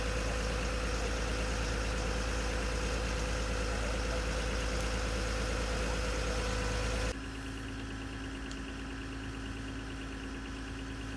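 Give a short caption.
Fire engine running steadily, a constant hum with a steady whine in it. The sound drops, jumps back up and drops again in sudden steps.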